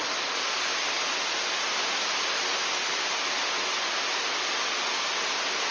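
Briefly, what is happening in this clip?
Steady, unbroken rush of running water, an even hiss with no pauses.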